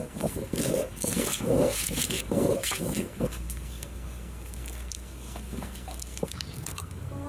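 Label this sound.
food preparation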